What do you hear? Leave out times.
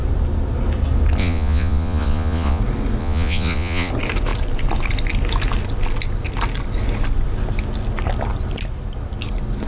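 Close-miked eating: wet chewing and smacking mouth clicks on a soft cheesy dish, irregular and continuous, over a steady low rumble.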